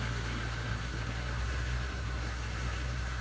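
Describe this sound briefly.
Suzuki GSX1100S Katana's air-cooled inline-four idling steadily at around 2,000 rpm.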